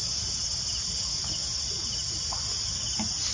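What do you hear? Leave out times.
Steady high-pitched chorus of insects, crickets or cicadas, droning without a break.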